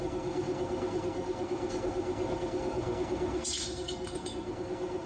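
A motor drones steadily with a fast pulsing beat. About three and a half seconds in, a brief scraping hiss sounds as a stainless muffler end cap is pushed onto the muffler body to test its fit.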